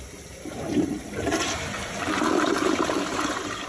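Toilet flushing: water rushes into the bowl about half a second in and swirls a handful of ping pong balls down the drain, then tapers off near the end.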